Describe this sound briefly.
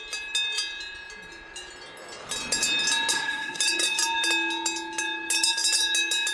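Cowbells clanking and ringing, the strokes coming thick and fast over lingering bell tones.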